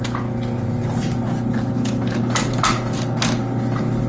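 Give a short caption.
Industrial post-bed sewing machine with its motor humming steadily while a shoe upper is stitched, with irregular sharp clicks and ticks from the machine and the work being handled.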